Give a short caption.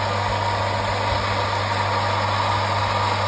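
Electric pump of a Metabo domestic water pumping station running with a steady hum, building water pressure as its gauge needle climbs.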